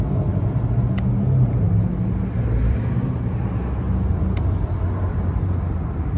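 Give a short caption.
Steady low rumble of an idling motor vehicle, with a few faint, sharp mouth clicks from chewing.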